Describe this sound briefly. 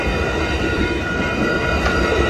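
Amtrak Superliner bilevel passenger cars rolling past at a grade crossing: a steady rumble of steel wheels on rail, with faint steady high ringing tones over it.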